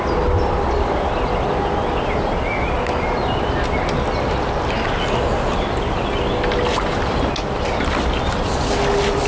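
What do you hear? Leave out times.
Steady outdoor riverside ambience, with a few faint chirps and two sharp clicks.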